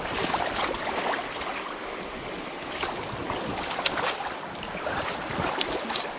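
Shallow stream water rushing over stones and lapping right at the microphone, with many small irregular splashes and trickles.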